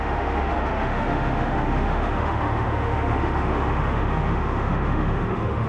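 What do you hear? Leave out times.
Caterpillar C15 inline-six diesel engine of a Peterbilt 379 semi truck running steadily.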